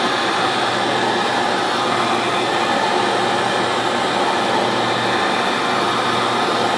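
Heat gun running steadily on its low setting, an even blowing hiss with a faint hum, drying the application water left under a freshly squeegeed vinyl decal.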